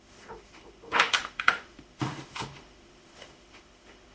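A run of short clicks and taps from handling things close to the microphone, likely the eyeshadow palette and brush. There are about eight of them, loudest in a cluster from about one to one and a half seconds in.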